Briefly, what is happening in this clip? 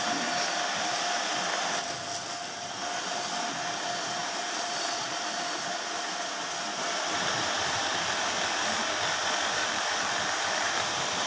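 Belt-driven wood lathe running steadily with a faint steady whine, while a hand-held piece is pressed against the spinning wooden cot leg.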